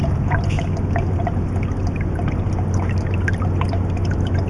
Matheson Hammock County Park, Old Cutler Road, Miami, FL, USA - Falling Tide
October Bayside. Water flowing from pipe during falling tide. Clicking sounds produced by Mangrove Crabs. Cars on nearby road, dog barking in distance.
23 October 2014, 14:52